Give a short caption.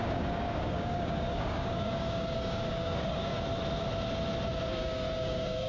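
Small drone's electric motors and propellers whining in flight.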